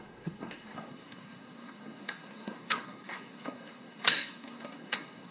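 Hard plastic battery tray clicking and knocking against surrounding parts as it is worked loose and slid out, a string of light clicks with one sharper knock about four seconds in.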